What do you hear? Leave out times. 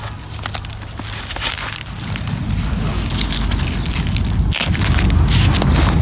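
Plastic and foam packaging wrap crinkling and tearing as it is handled and cut open with a knife, with scattered crackles.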